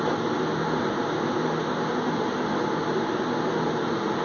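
Steady low hum and hiss of room tone, with no distinct events.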